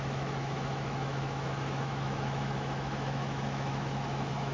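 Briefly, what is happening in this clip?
Helicopter cabin noise in steady cruising flight: the engine and rotors' constant low hum under an even rush of air, unchanging in pitch and level.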